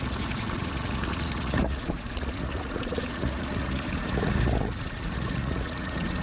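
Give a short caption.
Small tiller outboard motor running as the boat moves.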